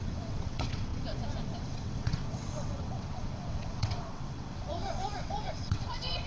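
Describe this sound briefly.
A volleyball being struck by players' hands and forearms during a rally.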